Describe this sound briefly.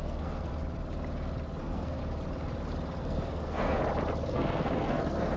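Small boat's engine running steadily as the boat moves over shallow water, a constant low drone with water rushing beneath it.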